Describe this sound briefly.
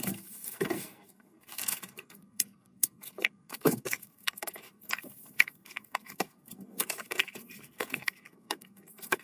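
Computer parts being handled and fitted by hand: an irregular run of small clicks, taps and light rattles of hard plastic and metal pieces.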